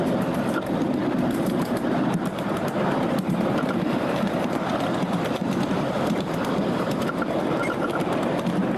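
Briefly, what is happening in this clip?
Ride-on miniature train rolling along small-gauge track: a steady rumble of wheels on rail with many light clicks.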